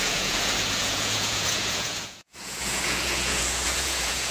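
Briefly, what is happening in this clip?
Steady heavy rain falling on the roadway, with vehicle engines running and tyres on the wet road as traffic passes.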